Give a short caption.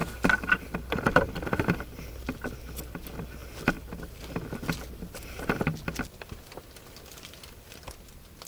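Clothing and gear rustling with light knocks, and dry leaves crunching underfoot, as a person moves about and crouches.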